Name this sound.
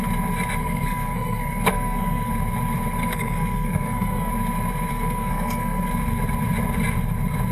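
car engine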